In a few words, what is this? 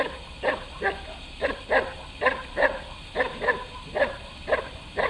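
dog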